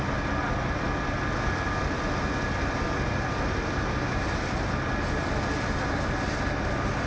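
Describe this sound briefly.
Fire engines running steadily: a constant low rumble with a steady high whine held at two pitches over it.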